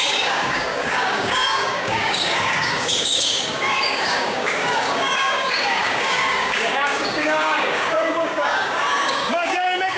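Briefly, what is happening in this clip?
Live basketball game in a large gym: a ball dribbling on the hardwood under steady crowd chatter and shouting, all echoing in the hall.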